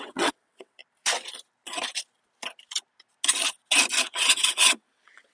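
A hand scraper scraping compacted, caked-on grass clippings off a Simplicity Regent mower deck's parts to break it free. It comes in quick runs of short strokes with brief pauses, the longest run near the end.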